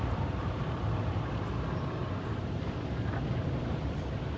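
Automatic tunnel car wash spraying water and foam over the car and scrubbing it, heard from inside the cabin as a steady, low rushing noise.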